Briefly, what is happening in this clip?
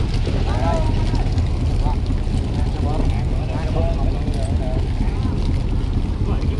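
Steady low rumble of a fishing trawler's diesel engine mixed with wind buffeting the microphone.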